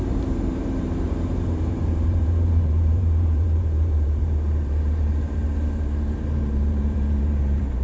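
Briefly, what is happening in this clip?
1993 Toyota Hilux diesel engine heard from inside the cab while driving, a steady low drone.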